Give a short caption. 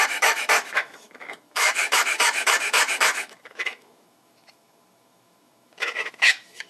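Flat graver, held at a set angle in a geometry block, rubbed back and forth across a diamond sharpening disk.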